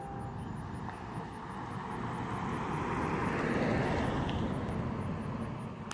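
Low rushing noise of a passing vehicle, swelling to a peak about three and a half seconds in and then easing off.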